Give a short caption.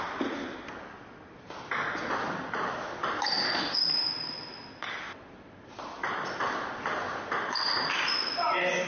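Table tennis rallies: the ball clicking off the bats and bouncing on the table in quick, uneven succession, with short high squeaks between some strokes.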